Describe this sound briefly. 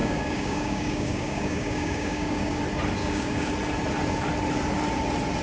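A running farm machine hums steadily with two even tones.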